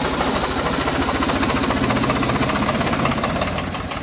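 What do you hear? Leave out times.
A vehicle's engine running steadily while it drives along.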